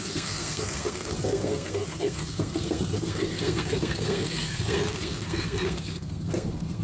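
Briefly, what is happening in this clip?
Spice paste sizzling in hot oil in a wok, stirred with a metal spatula.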